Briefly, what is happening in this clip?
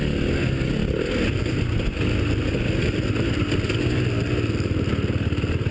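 Enduro motorcycle engine heard on board while riding a dirt trail, revving up and down again and again as the throttle is opened and closed.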